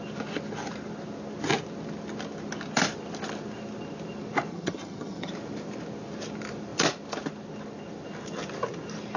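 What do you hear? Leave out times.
Cardboard chocolate box being opened by hand: scattered sharp clicks and taps of the flap and lid.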